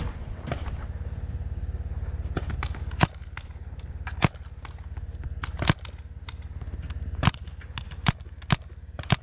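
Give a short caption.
Paintball markers firing single shots.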